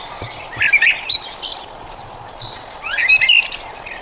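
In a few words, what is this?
bird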